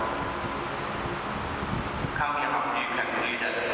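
A loud, steady low rumbling noise fills a pause in a man's talk, and from about halfway through a man speaks again into a microphone over it.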